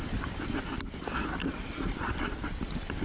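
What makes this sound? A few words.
wind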